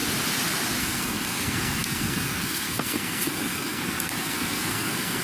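Wind buffeting the microphone: a steady low rumble, with a few faint clicks.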